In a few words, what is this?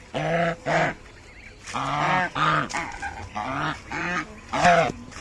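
goose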